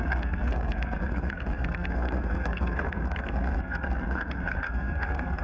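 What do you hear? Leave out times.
Ride noise from a mountain bike on a dirt and gravel trail: constant wind buffeting on the bike-mounted action camera's microphone, over tyres rolling and the bike rattling on the rough surface, with a steady stream of small clicks and knocks.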